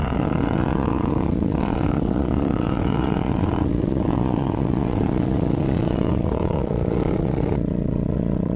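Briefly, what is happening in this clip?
Yamaha Raptor 700R sport quad's single-cylinder four-stroke engine running under riding load, its pitch rising and falling as the throttle is worked, with clatter and knocks from the machine over the rough dirt trail.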